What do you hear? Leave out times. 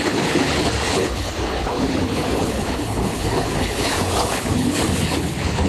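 Big Thunder Mountain Railroad mine-train roller coaster clattering and rattling along its track through a tunnel.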